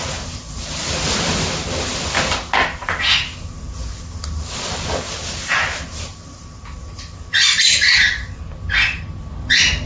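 Paper and tape rustling as double-sided tape is peeled and a paper piece is pressed onto vellum by hand. A pet bird squawks in a few loud, sharp bursts near the end.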